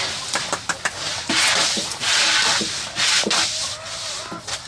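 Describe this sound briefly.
Long thin wooden rolling pins (oklava) rolling and swishing over floury yufka dough sheets on round wooden boards, with light knocks of wood on wood.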